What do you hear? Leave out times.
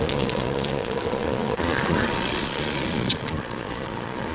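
Wind buffeting the microphone of a moving bicycle, a steady gusting rush that eases off slowly.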